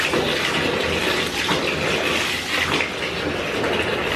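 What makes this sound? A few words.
bath tap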